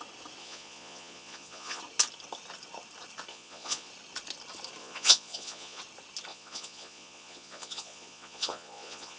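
People eating fried crucian carp at a table: faint chewing, with scattered clicks of forks on plates and bowls, a few of them sharper.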